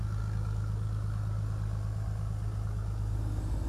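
Boat engine running steadily with a low drone.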